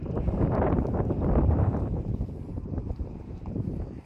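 Wind buffeting the phone's microphone in gusts, a low rumbling rush that swells about one and a half to two seconds in and then eases.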